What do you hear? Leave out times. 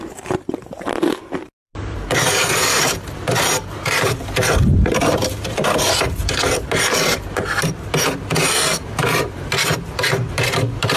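Thick frost being scraped off the inside of a freezer in rapid repeated rasping strokes.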